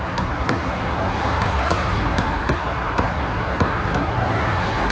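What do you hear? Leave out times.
Pileated woodpecker pecking at a black walnut limb.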